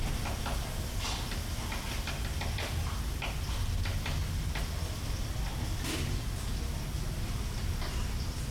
Berlin Bürknerstr., backyard window - neigbours cooking, a woodpecker
warm August day, neigbours are cooking, a woodpecker works in the trees
(Sony PCM D50, Primo EM172)
Berlin, Germany